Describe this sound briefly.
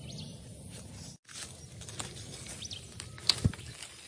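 Outdoor garden ambience: steady high-pitched insect trilling with bird chirps over it, changing abruptly several times.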